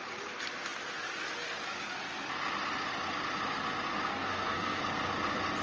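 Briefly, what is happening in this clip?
A fire truck's engine running steadily.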